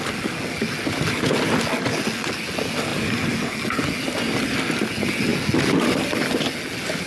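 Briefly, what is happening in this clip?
YT Jeffsy 27 mountain bike rolling fast down dirt singletrack.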